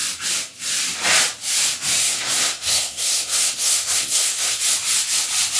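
Stiff-bristled long-handled broom scrubbing a rough masonry wall in quick back-and-forth strokes, about three a second, each a scratchy swish.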